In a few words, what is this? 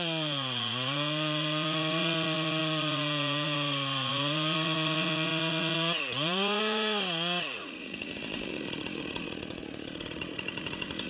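chainsaw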